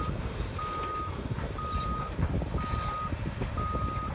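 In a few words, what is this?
backup alarm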